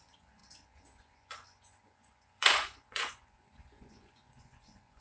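Plastic parts of an internal aquarium filter being handled and fitted together: a few light clicks, then two short, loud scraping snaps about half a second apart near the middle.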